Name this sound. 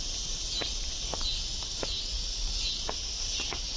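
insects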